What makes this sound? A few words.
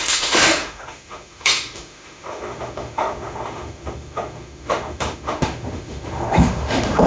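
handling noise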